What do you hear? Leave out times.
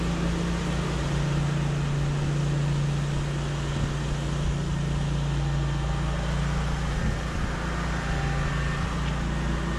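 Small gasoline engine running steadily with a low drone, as on a walk-behind core aerator (plugger) working the lawn.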